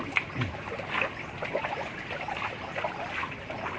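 Water trickling and running over rocks as a steady hiss, with a few faint clicks of chiton shell plates being handled.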